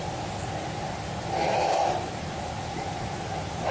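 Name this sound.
breathing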